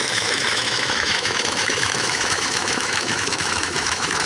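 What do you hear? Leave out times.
Water under high pressure jetting from a hose and pipe waterjet fed by a lawn irrigation pump, gushing and splashing steadily.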